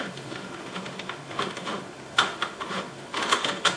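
Small plastic clicks and light clatter from a 3D-printed plastic gearbox model being handled and turned by hand, with a sharper click about two and a half seconds in and a quick run of clicks near the end.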